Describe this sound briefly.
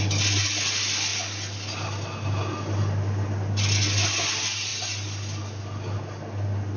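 Vertical form-fill-seal packing machine bagging peanuts.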